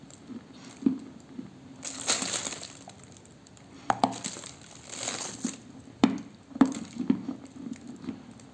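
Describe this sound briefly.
Close-up chewing and crunching of a dry, medium-soft, dusty block of Orsk 'cream' edible clay.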